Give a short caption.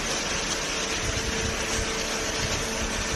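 Horizontal cardboard baler and its feed conveyor running: a steady industrial machine hum and rumble.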